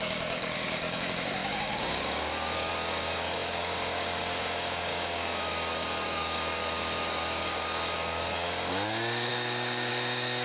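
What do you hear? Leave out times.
Cordless HART 40V brushless backpack leaf blower whining steadily at full throttle, its pitch rising slightly.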